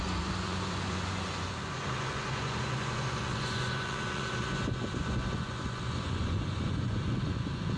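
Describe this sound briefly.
Ford F750 bucket truck's engine running steadily while its Altec aerial boom is worked.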